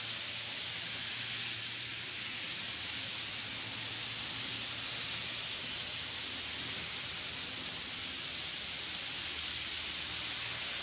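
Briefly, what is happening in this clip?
Traffic passing on a rain-soaked road in heavy rain: a steady hiss of rain and tyres on wet asphalt, with the engines of passing cars and motorcycles running underneath.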